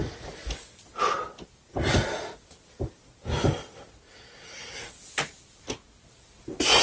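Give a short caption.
A man breathing hard from exertion.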